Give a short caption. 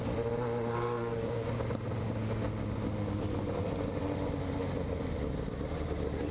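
Yamaha XJ6 inline-four motorcycle engine under way, heard from the rider's seat, its pitch climbing and dropping several times as the rider accelerates and shifts gears.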